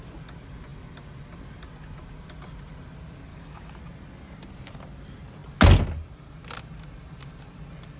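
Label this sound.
power window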